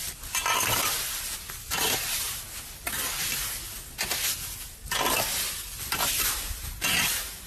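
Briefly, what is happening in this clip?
A metal-tined rake dragging dry leaves and twigs across concrete pavement: irregular rustling strokes with the tines scraping and clinking on the concrete.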